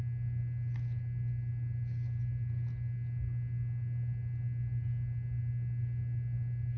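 A steady low hum runs throughout, with a few faint soft rustles and ticks of baseball trading cards being flipped through by hand.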